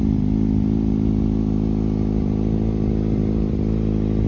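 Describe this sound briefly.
Kawasaki Ninja ZX-6R's 636 cc inline-four idling steadily through an M4 aftermarket slip-on exhaust.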